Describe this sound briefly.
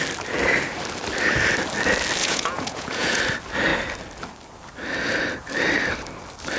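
A man breathing faintly and quickly through his nose, in a long run of short soft breaths.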